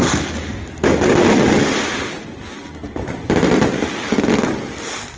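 Fireworks display: salvos of comets and crackling shells going off in sudden loud volleys of rapid pops. There is a bang at the very start, a big volley about a second in that fades away, and two more volleys in the second half.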